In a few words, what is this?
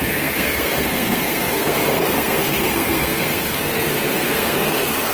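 blow dryer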